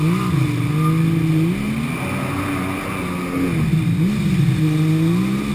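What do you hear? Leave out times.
Jet ski engine heard from on board, its pitch rising and falling again and again as the throttle is worked on and off through the turns, over the rush of spray and water against the hull.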